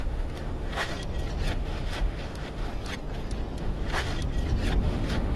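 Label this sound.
ice scraping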